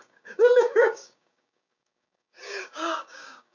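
A man laughing hard, with gasping breaths: two short voiced bursts of laughter in the first second, a pause of about a second and a half, then breathier laughs near the end.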